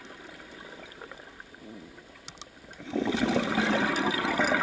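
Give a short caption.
Open-circuit scuba breathing underwater.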